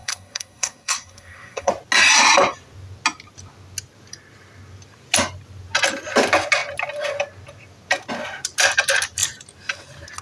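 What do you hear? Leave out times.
Small plastic clicks and taps from a battery-powered toy train being unscrewed and pulled apart by hand.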